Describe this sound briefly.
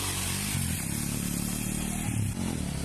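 Dirt bike engine being ridden with two riders aboard, its pitch rising and falling several times as the throttle is opened and eased.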